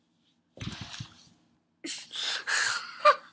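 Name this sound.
water bottle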